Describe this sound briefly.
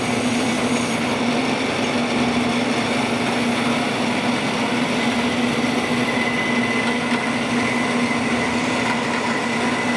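Vertical band saw running and cutting small pieces of aluminum angle.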